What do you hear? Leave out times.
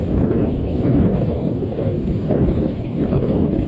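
Mountain bike riding over a rough dirt track: a steady low rumble of tyres on the ground with irregular rattles and knocks as the bike jolts over bumps.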